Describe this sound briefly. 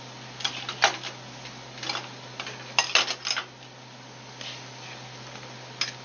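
Miso being dissolved into a pot of shrimp-head broth.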